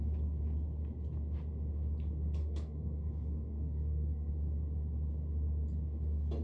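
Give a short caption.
Vintage Otis traction elevator car travelling.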